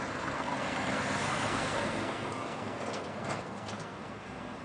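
Volvo FH semi-truck driving past close by, its engine and tyre noise swelling to a peak about one and a half seconds in, then easing off as a car follows past.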